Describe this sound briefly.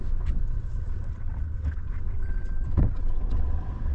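Toyota Hilux driving slowly over a rough gravel mountain track: a steady low rumble from the vehicle and road, with scattered knocks and clicks from stones and suspension.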